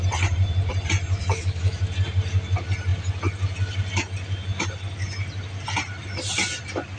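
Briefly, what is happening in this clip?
Passenger coaches of an intercity train rolling past.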